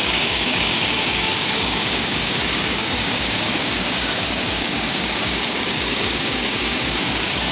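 Steady roar of a swollen, muddy river rushing over rocks below a waterfall.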